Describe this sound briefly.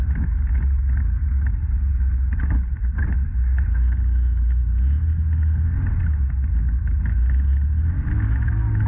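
Polaris Sportsman 850 ATV's twin-cylinder engine running steadily under load as it is ridden along a rough trail.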